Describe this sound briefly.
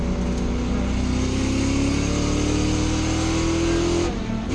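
Race car engine heard from inside the stripped cockpit, pulling under throttle with its pitch climbing steadily.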